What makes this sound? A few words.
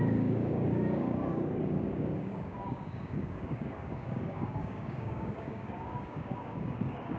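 rumble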